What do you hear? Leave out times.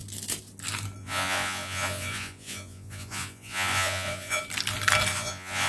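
Crisp dry biscuits being crushed and broken by hand in a ceramic bowl: repeated bursts of crunching and crackling, with pieces clinking against the bowl.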